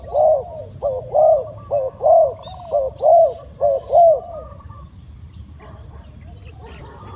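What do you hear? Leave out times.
Spotted doves cooing.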